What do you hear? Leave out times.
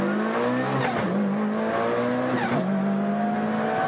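Turbocharged car engines at full throttle, climbing in pitch through the gears and dropping back at each upshift. The first run is a Mitsubishi Lancer Evolution heard from inside the cabin.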